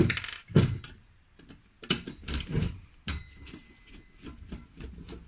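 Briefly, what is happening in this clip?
Irregular small metallic clicks and clinks of a Phillips screwdriver loosening screws on a Coleman 533 petrol stove, with the loosened metal parts being handled.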